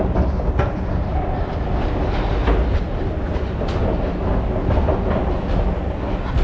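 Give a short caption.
A runner's footsteps, a rapid stream of footfalls, over a steady rumble from a head-mounted camera in motion.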